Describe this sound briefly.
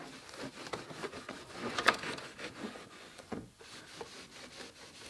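Towel wiping the plastic engine covers and rubber intake hose of an engine bay: faint, irregular back-and-forth rubbing strokes.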